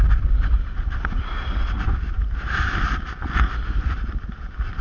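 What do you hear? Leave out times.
Strong wind buffeting the microphone with a deep rumble that swells in gusts, and nylon tent fabric and clothing rustling and flapping in irregular bursts.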